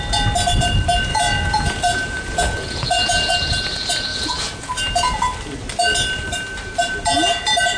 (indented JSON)
{
  "title": "Geraci Siculo PA, Italia [hatoriyumi] - Gregge di capre, voci di pastorello e campanacci",
  "date": "2012-05-21 16:20:00",
  "description": "Gregge di capre, voci di pastorello e campanacci",
  "latitude": "37.84",
  "longitude": "14.16",
  "altitude": "1021",
  "timezone": "Europe/Rome"
}